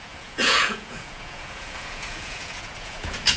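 A person coughing once, short and sharp, about half a second in, followed by quieter room shuffling and a brief knock near the end.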